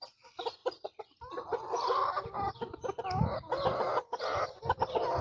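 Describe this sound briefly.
A small flock of Silkie chickens clucking and calling.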